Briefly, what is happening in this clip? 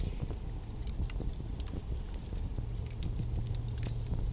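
Campfire crackling, with frequent small sharp pops and snaps over a low rumble.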